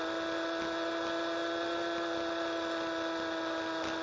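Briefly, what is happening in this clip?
Steady whine of the small motor driving the vehicle that carries the camera.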